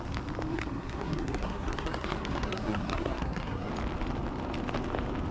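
Wind buffeting the microphone and tyre noise on wet pavement while riding an e-bike in the rain, with many scattered raindrop ticks.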